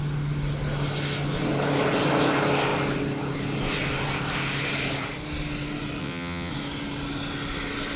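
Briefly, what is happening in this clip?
RFB Fanjet 600 trainer's ducted fan, driven by an Allison 250 turboshaft, running as the aircraft rolls out and taxis.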